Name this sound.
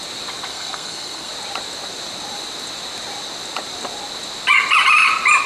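junglefowl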